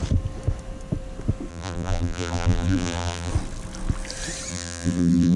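Small scattered knocks and clicks of handling in a fishing boat over a faint steady hum, then near the end a man's long drawn-out exclamation, its pitch rising and then falling.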